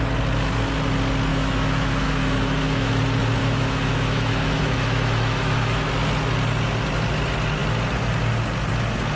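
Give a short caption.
Ford 5610 tractor's four-cylinder diesel engine running steadily at an even speed.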